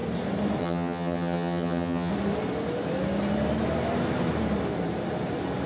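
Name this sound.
bus engine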